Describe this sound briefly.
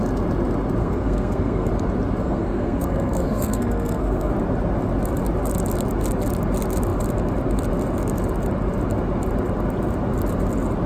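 Steady airliner cabin noise, with a small plastic packet crinkling in two spells as it is opened and shaken to scatter shredded nori.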